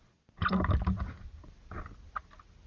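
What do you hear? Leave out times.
Action-camera handling noise: three short bursts of rubbing and buffeting on the microphone as the camera is moved around, with near silence between them.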